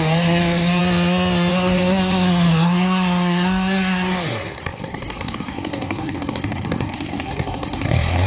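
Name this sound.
chainsaw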